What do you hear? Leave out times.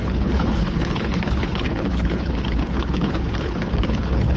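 Rain falling on a car's roof and windows, heard from inside the cabin: many small drop ticks over a low steady hum.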